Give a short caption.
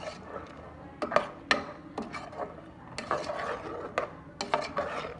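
A steel ladle stirring coconut paste into a chickpea gravy in a metal pot, scraping and sloshing.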